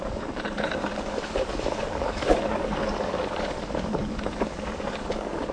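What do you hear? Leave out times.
Mountain bike rolling along a trail.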